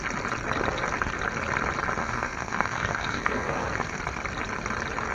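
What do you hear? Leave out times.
A thin stream of water falling and splashing steadily onto wet grass, faint.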